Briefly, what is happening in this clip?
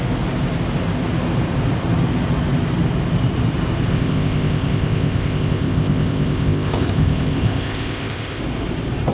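Car driving on a wet, snowy road, heard from inside the cabin: a steady rumble of engine and tyre noise.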